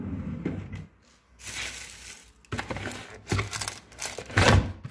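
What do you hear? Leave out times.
Plastic bag rustling and things being moved and set down in drawers.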